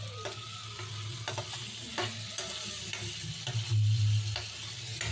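Metal spatula scraping and knocking against a metal kadhai about once or twice a second while stirring a thick tomato-ketchup masala that sizzles in the pan. A low hum runs underneath, stronger in the second half.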